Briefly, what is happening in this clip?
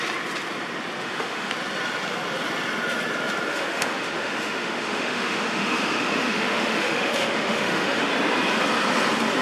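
Steady road traffic noise, with motorbike engines passing.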